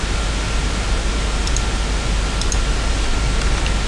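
Steady background hiss of a quiet recording, with a faint steady high tone and a few faint clicks, the first about one and a half seconds in.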